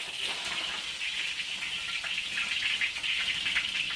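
Hot oil sizzling steadily in a large iron wok, with many small crackles, as pan-fried snakehead fish bones are ladled out of it.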